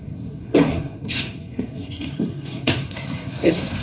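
Stainless steel bowls and a spoon clinking and knocking against each other: a sharp knock about a second in, then a few lighter clinks. Near the end a thin stream of liquid starts running into the small steel bowl as the water separated from the churned butter is poured off.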